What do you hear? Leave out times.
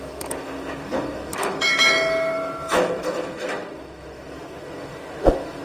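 Crawler excavator's diesel engine running steadily under hydraulic load while its bucket shoves and drags coconut palm trunks down an earth bank.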